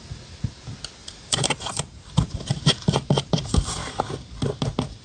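Paper stickers and labels being handled on a desk: a quick run of crisp taps, scrapes and crinkles that starts about one and a half seconds in with a sharp snap and stops about five seconds in.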